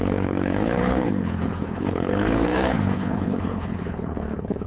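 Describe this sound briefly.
Pit bike engine under a riding load, revving up and easing off again and again, its pitch climbing and dropping back several times, with rattling from the bike over rough ground.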